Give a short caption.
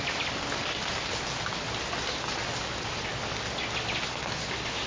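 Rainforest ambience of steady rain.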